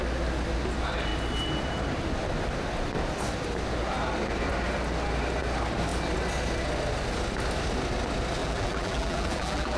Sound effects > Human sounds and actions
20250326 MercatSantAndreu4 Humans Commerce Traffic Complex
Commerce, Complex, Humans, Traffic